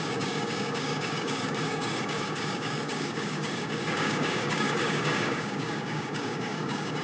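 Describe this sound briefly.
Epilog laser engraver raster-engraving wood: the laser head carriage shuttles back and forth in a quick, even rhythm over a steady noise.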